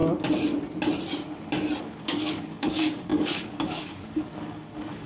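Spatula scraping and stirring thick spice paste around a wok in repeated strokes, about one to two a second, over a steady low hum. The wet-ground rendang paste is being cooked down over high heat, without oil yet, until it dries out.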